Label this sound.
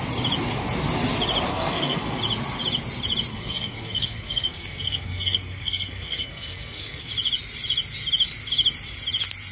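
cricket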